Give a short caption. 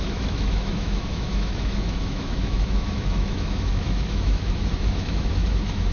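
Steady cabin noise of a car driving on a wet highway in heavy rain: low road and tyre rumble, with rain hiss on the car body and windscreen.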